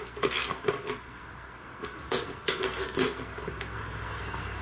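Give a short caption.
Scattered light clicks and taps of bolts and a small socket driver against a Kohler Courage engine's plastic shroud as coarse bolts are started by hand and turned in.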